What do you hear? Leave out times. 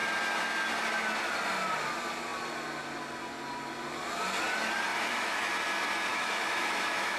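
Electric fan blowing air up a tube, its motor whine speeding up and slowing down in turn as its speed is varied to move a ping-pong ball between rest points.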